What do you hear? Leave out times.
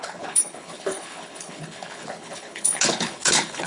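Dogs eating raw chicken from stainless steel bowls: wet chewing and crunching with clinks against the bowl.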